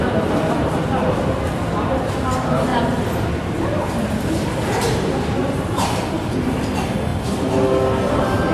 Chem. du Verdon, Toulouse, France - metro station
metro station
Captation : Zoom H4n
France métropolitaine, France, 19 December